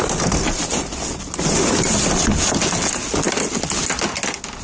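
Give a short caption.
Plastic bags and bubble wrap rustling and crinkling in irregular bursts as items are pulled about and handled, with a few sharp knocks of hard objects.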